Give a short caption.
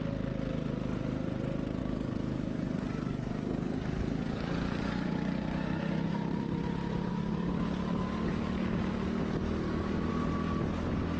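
Sodi hire kart's engine running flat out on track, its pitch rising and falling as the kart accelerates out of corners and slows into them.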